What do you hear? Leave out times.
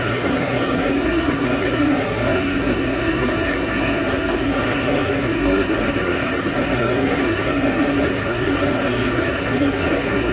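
A steady, unchanging hum made of several steady tones, the strongest low-pitched, over a soft hiss.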